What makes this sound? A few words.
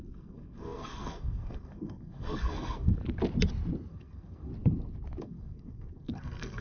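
fishing reel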